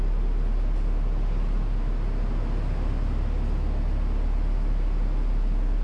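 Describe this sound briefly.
Sakurajima ferry's engines running under way with a steady low drone, mixed with the rush of air and water heard on the open deck.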